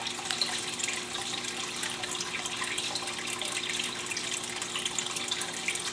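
Aquarium filter water splashing and trickling steadily, full of small bubbly ticks, over a low steady pump hum.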